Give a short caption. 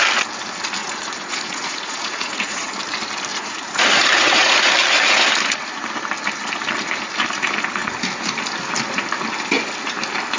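Hot oil with green onions sizzling in a frying pan.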